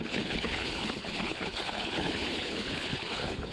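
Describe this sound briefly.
Mountain bike ridden down a rough trail: a constant rattle and rush of tyres over stones and roots, with wind on the microphone, swelling at times.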